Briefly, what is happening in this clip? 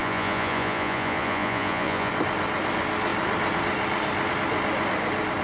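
Mercedes-Benz concrete mixer truck's diesel engine running steadily.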